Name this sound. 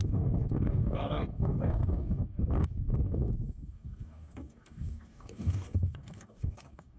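wind noise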